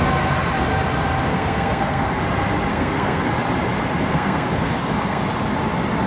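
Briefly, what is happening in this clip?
Amtrak train behind an ACS-64 electric locomotive going past on the track alongside.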